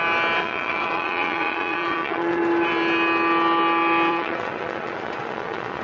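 Model freight train's sound system sounding two long chime-like horn blasts, the first about two and a half seconds long and the second about a second and a half, over the steady rumble of the cars rolling on the track.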